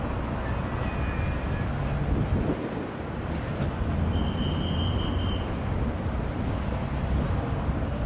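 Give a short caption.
Steady road traffic noise from vehicles passing on a motorway.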